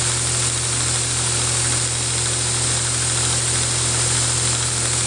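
Grizzly belt grinder/buffer running with a steady motor hum and belt hiss as a steel broadhead is sharpened against its worn-out 220-grit belt.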